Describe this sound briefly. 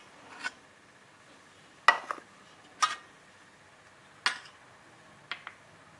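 Stainless steel bowls clinking against a steel plate as they are lifted off and set down, about nine separate sharp clinks with a short metallic ring.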